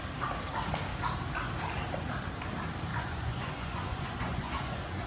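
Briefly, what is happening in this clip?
A pack of dogs eating from bowls on a tiled floor: many irregular small clicks and crunches, with a steady low hum underneath.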